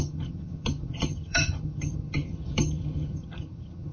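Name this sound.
cutlery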